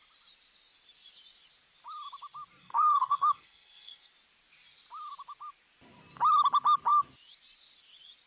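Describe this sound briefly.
Zebra dove cooing.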